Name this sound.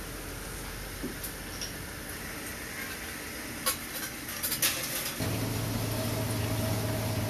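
machine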